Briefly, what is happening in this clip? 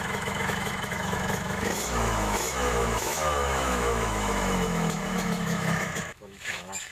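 Yamaha RX-King's tuned, high-compression two-stroke single-cylinder engine revving hard.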